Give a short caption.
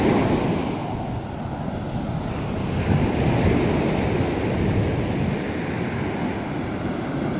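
Ocean surf breaking on a sandy beach.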